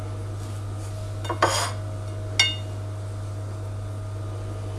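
Kitchen handling sounds at a metal baking tray while grated cheese is sprinkled on: a brief rustling scrape about one and a half seconds in, then a single light clink about a second later, over a steady low hum.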